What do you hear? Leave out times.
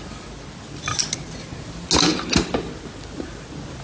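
Small metal clicks and clatter as steel lock tools and a Kwikset SmartKey lock cylinder are handled during disassembly.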